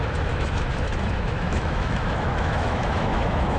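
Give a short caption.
Steady wind rush on the microphone with tyre and road rumble while riding a Niu KQi3 Pro electric scooter.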